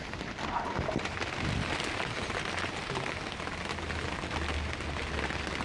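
Small wood fire crackling under a pot of milk: a quiet, steady patter of little pops, with a couple of sharper snaps about half a second in.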